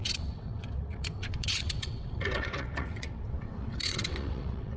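Socket ratchet clicking in several short bursts as a spark plug is run into a Lycoming O-540 cylinder head's freshly Helicoil-repaired plug threads, over a low steady hum.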